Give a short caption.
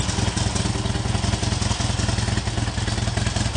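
2016 Harley-Davidson Dyna Low Rider's air-cooled Twin Cam 103 V-twin running steadily at idle.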